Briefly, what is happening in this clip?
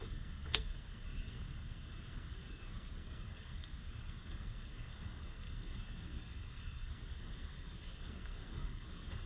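Scattered sharp clicks and taps of plastic and small metal parts as a new air-cleaner bracket is fitted by hand onto a Ryobi string trimmer's carburettor, over a steady low rumble.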